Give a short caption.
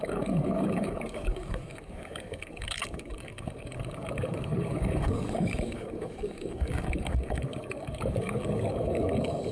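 Scuba diver breathing through a regulator underwater.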